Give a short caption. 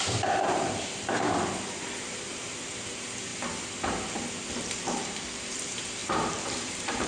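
Sliced shallots, garlic and fennel seeds sizzling in hot coconut oil for a tempering, with a wooden spatula stirring and scraping the pan now and then.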